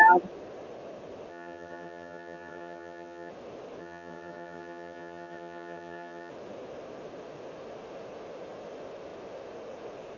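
A brief voice sound at the very start, then a steady, faint background hum of room noise with no rhythm or events, which cuts out abruptly just after the end.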